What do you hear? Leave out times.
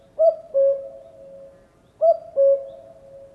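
Common cuckoo calling its two-note "cu-coo".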